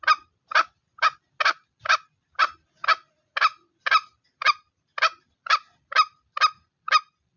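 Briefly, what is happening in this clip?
Green junglefowl calls played as a hunting lure.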